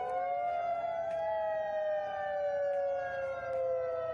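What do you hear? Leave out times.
Outdoor tsunami warning sirens wailing. Each cycle rises quickly in pitch.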